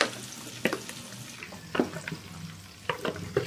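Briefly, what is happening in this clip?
Spoon stirring raw chicken pieces through a wet egg-and-spice marinade in a plastic tub: faint, irregular squelching with scattered light clicks and scrapes.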